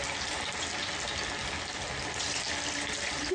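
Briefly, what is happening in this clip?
Chicken kebab pieces deep-frying in hot oil in a kadai, a steady sizzle with the oil bubbling hard.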